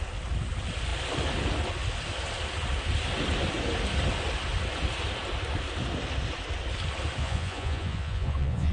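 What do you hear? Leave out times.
Strong wind buffeting the microphone with a low rumble, over small lake waves washing and lapping on a sandy shore.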